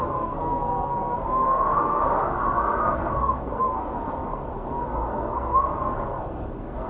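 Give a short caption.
Wind blowing in a steady low rush, with a whistle that wavers up and down in pitch.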